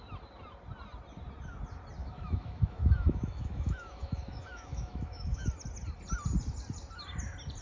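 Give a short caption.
Seabirds calling over and over.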